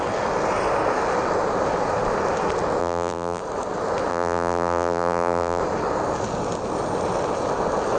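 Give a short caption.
Handheld gas torch flame hissing steadily as it burns over a large armoured sucker fish, with a few brief dips in the sound.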